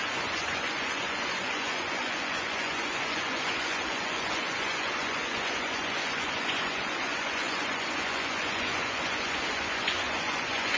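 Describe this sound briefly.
Heavy rain falling steadily on gravel and puddled ground: a dense, even hiss, with a few sharper drop ticks here and there.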